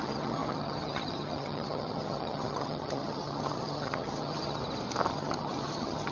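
Insects chirring steadily on a single high pitch, with a few soft footsteps scuffing on a dirt path.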